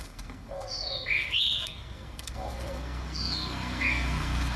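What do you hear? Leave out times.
Oriental magpie-robin singing.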